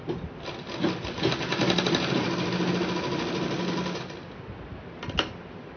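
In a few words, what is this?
sewing machine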